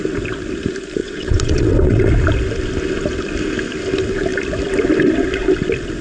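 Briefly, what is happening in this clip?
Muffled underwater water noise as picked up by a submerged GoPro Hero 9: a steady low gurgling wash.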